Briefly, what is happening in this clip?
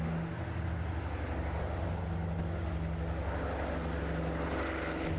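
The four Wright R-3350 radial piston engines of a Boeing B-29 Superfortress running with a steady propeller drone. The sound changes abruptly several times as shots cut between the cockpit, the glazed nose and the bomber flying past.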